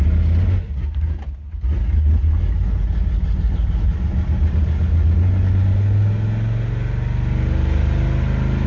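1985 Chevrolet C10's ZZ4 350 small-block V8, heard from inside the cab while driving, running loud through long-tube headers and Spintech Pro Street mufflers. The sound dips briefly about half a second in, then the revs climb about halfway through and hold fairly steady.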